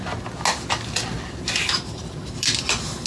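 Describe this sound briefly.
A seam guide being fitted and slid onto a Bernina 570 QE sewing machine's extension table.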